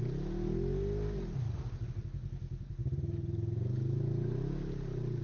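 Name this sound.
UTV engine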